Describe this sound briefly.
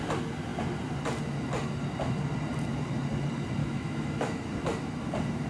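JR East E231 series electric train moving slowly past, its wheels clicking irregularly over the rails and its traction equipment humming.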